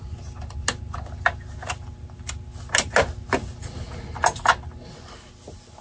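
Scattered light clicks and taps of small parts being handled on a Holzfforma 372XP chainsaw during assembly, about a dozen irregular clicks, the loudest about three seconds in.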